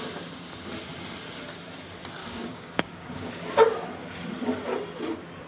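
Egg and onion masala sizzling in oil in a metal kadai while a perforated metal spatula stirs and scrapes through it, with a sharp click about two and a half seconds in and a few short scrapes near the end.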